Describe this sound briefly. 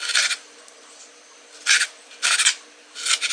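Kitchen knife dicing a tomato on a cutting board.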